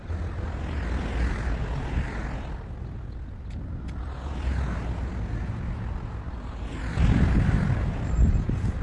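Traffic noise from passing vehicles, rising and fading twice, over a steady low rumble that is loudest about six and a half to seven and a half seconds in.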